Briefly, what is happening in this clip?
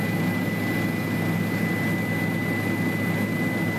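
Helicopter in level cruise heard from inside the cabin: a steady, loud drone from the rotor and turbine engine, with a constant high-pitched turbine whine on top.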